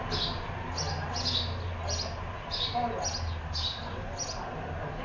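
A small bird chirping over and over: short, high, falling chirps about two a second, faint.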